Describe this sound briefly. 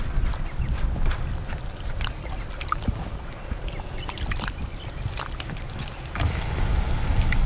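Wind buffeting the microphone.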